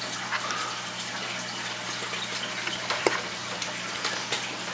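Small clicks and handling noises as a rubber fuel line and an aluminium breather fitting are worked into the grommet of a plastic RC fuel tank, with one sharper click a little past the middle. A steady hiss and low hum run underneath.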